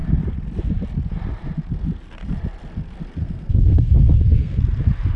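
Wind buffeting the action camera's microphone while riding a road bike, a gusty low rumble that gets louder about three and a half seconds in.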